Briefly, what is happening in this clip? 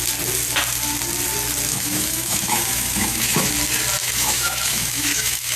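Egg pan pie frying in oil in a frying pan, a steady sizzle, with a few sharp clicks and scrapes of a slotted metal spoon against the pan as it is worked loose where it stuck.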